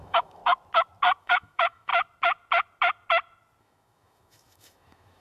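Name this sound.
turkey call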